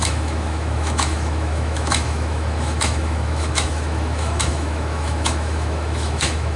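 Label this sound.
knife chopping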